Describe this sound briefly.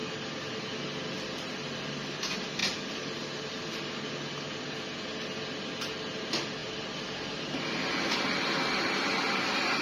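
Steady workshop machinery hum with a few sharp clicks.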